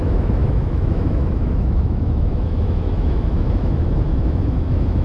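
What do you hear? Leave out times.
Steady low rumble of a car driving: tyre and road noise.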